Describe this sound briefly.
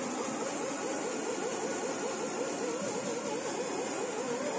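Steady, loud machine drone with a wavering, warbling tone running through it.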